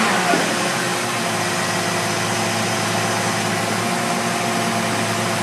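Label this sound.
car engine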